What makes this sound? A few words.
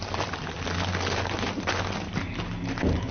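plastic wrap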